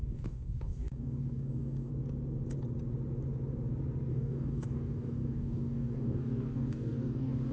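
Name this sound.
boat motor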